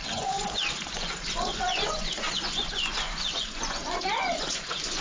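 Chickens clucking, with many short, high, falling chirps all through.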